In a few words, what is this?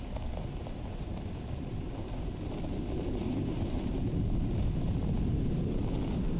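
rumble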